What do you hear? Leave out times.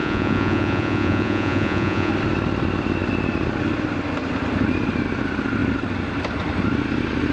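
Triumph Scrambler 1200 XC's 1200 cc parallel-twin engine running while the bike is ridden, heard from the rider's seat over wind and road noise. Its pitch rises and falls with the throttle and gear changes.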